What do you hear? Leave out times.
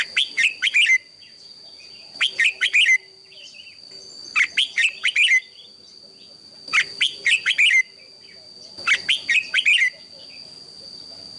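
Red-whiskered bulbul singing.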